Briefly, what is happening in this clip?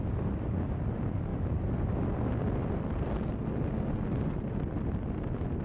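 Loud wind rushing and buffeting across the microphone of a sport motorcycle at road speed, with the steady note of the Yamaha R1's inline-four engine underneath.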